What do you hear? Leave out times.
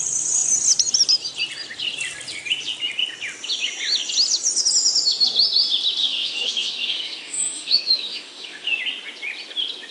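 Birds chirping and singing continuously, many quick high chirps and trills overlapping, with a few faint clicks.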